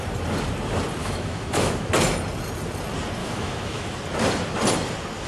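Passenger train rolling over a railway bridge: a steady rumble from the coaches, with two pairs of sharp wheel clacks over rail joints, the pairs about two and a half seconds apart.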